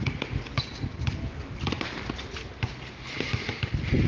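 Basketball bouncing on a concrete court: a run of sharp, irregularly spaced thumps as the ball is dribbled and played.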